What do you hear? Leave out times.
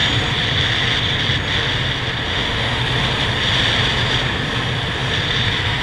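Wind rushing over a paraglider pilot's helmet or harness camera microphone in flight. It is a steady rush that swells and eases.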